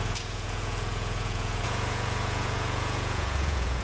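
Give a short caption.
Wheel Horse 416 garden tractor's engine running just after starting, being run to warm the oil before an oil change.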